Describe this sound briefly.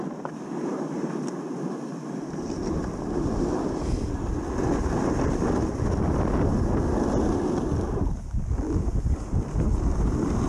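Wind rushing over the camera's microphone while riding fast down a snowy ski slope.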